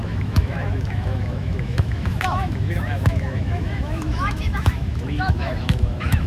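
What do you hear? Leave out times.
Beach volleyball struck by players' hands and forearms during a rally.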